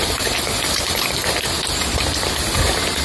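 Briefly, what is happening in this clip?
European badger snuffling and chewing as it forages on paving slabs close to the microphone, with many small scattered clicks.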